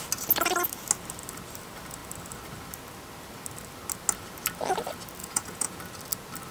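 Light, irregular metal clicks and taps of a screwdriver turning the screws on a claw machine's chrome claw cylinder base, thickest in the last few seconds.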